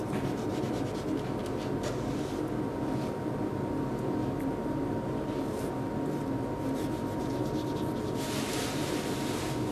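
Long kitchen knife drawn through a block of raw tuna on a wooden cutting board: soft rubbing, slicing strokes, the hissiest near the end. A steady background hum with a thin high tone runs underneath.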